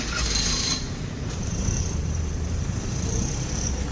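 Steady outdoor street ambience of road traffic: a continuous low rumble with a faint high steady tone over it.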